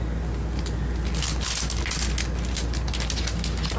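Paper pages of a picture book rustling as they are handled and turned: a run of short, scratchy rustles starting about one and a half seconds in, over a steady low hum.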